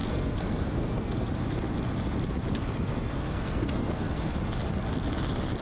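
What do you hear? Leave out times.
Steady, loud wind noise buffeting the microphone of a bike-mounted camera as a road bike descends at high speed.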